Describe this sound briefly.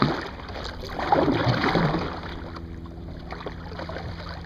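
Kayak paddle strokes.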